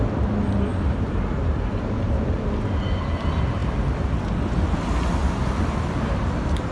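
Road traffic at a city intersection: cars driving past, a steady low rumble of engines and tyres.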